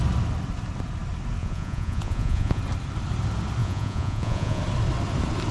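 Lexus GX470's V8 engine idling.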